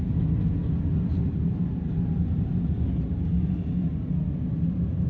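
Wright Eclipse single-deck bus under way, heard from inside the passenger saloon: a steady low rumble of the diesel engine and road noise.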